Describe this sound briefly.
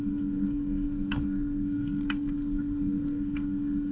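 Swimming pool heard underwater: a steady low hum with one constant tone over a dull rumble, dotted with small irregular clicks and ticks from moving water.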